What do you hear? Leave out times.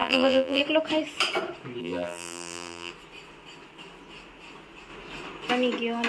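Metal spoon clinking and scraping against a cooking pot as a dish is stirred on the stove, in sharp short knocks.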